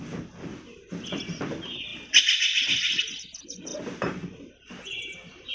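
Forest birdsong: short chirping phrases repeated every second or so, with a loud rapid trill about two and a half seconds in.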